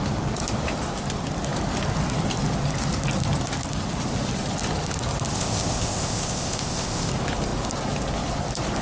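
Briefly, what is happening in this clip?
Campfire burned down to embers, crackling faintly with scattered sharp pops over a low hiss; a few pops stand out louder.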